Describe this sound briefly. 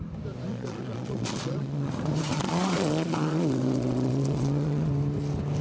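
Several rally cars in turn, driven hard on a gravel stage: engines rev up and drop back through the gears as each car approaches and passes.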